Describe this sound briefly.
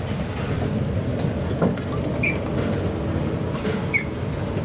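Singapore MRT train standing at a station with its doors open, giving a steady hum and rumble.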